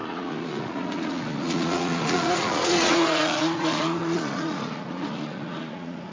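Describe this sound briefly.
Two trophy trucks' V8 engines racing past at full throttle on a dirt course.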